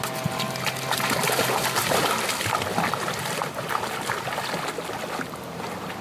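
Pharaoh hound splashing as it bounds and wades through shallow lake water, a rapid irregular run of splashes that thins out and fades over the last few seconds as the dog moves into deeper water.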